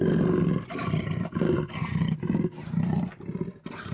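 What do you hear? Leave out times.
A jaguar roaring in a long run of repeated grunting calls, one after another.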